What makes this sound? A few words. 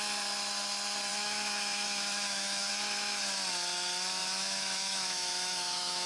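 chainsaw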